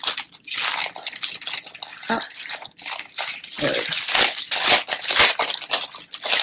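Thin clear plastic packaging bag crinkling and rustling as hands pull it open and slide out the cloth inside, in an irregular run of crackles.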